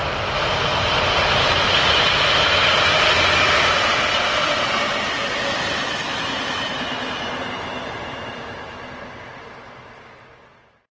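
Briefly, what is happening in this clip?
Railpromo 1215, an NS 1200-class electric locomotive, passes with its train of coaches.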